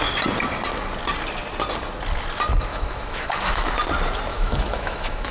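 Badminton rally on an indoor court: players' shoes squeaking and stamping on the court floor, with sharp racket hits on the shuttlecock, over a low arena hum.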